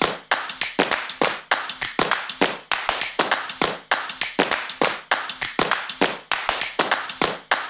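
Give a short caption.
Hands clapping.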